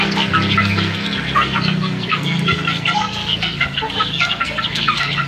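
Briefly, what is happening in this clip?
A flock of native chickens and bantams clucking as they feed, with many short calls overlapping throughout, over a steady low hum.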